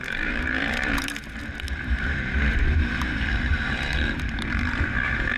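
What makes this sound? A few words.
dirt bike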